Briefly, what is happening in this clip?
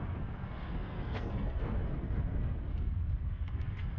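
Wind rushing over the microphone of a camera riding along on a moving bicycle, a heavy low rumble with road noise and scattered short clicks and knocks.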